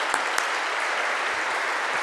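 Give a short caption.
Audience applauding.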